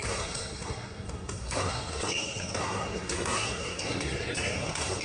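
Badminton rally: sharp racket hits on the shuttlecock about once a second, mixed with the high squeaks of shoes on the sports-court floor, echoing in a large hall.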